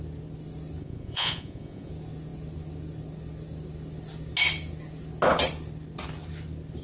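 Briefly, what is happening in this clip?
A few sharp clinks and knocks of a plate and kitchen utensils being handled on the counter.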